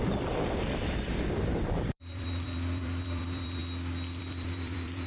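Wind buffeting the microphone during a rainstorm, a loud, even rushing. About two seconds in it cuts off abruptly. A steady low mechanical hum with a thin high whine follows, over a lighter hiss of rain.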